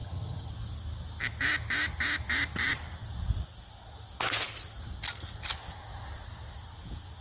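A duck call blown in a quick series of about six quacks, then a single loud shotgun shot about a second and a half later, followed by two fainter sharp cracks.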